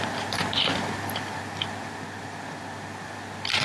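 A few faint clicks and taps in the first second from fingers handling a small paper booklet, then near quiet, with handling rustle coming in just before the end.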